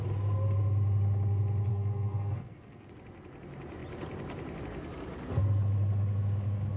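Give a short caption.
Top-load washing machine's drive motor and belt-driven pulley running in bursts, as in an agitation cycle.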